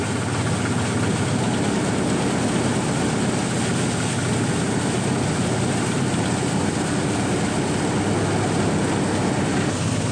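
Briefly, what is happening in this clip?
Engine-driven rice thresher, powered by a small Loncin petrol engine, running steadily while rice sheaves are fed into its threshing drum.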